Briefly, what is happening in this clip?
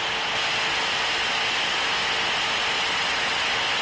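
Hennessey Venom GT's twin-turbo V8 at full throttle, heard from inside the cabin.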